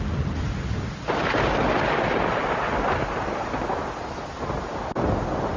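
Low rumble with a rushing swell of noise like thunder, rising about a second in and easing off, then a few sharp hits near the end.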